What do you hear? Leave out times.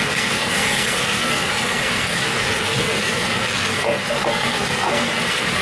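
Chicken curry with potatoes and carrots sizzling in a metal wok, its cooking water nearly boiled away.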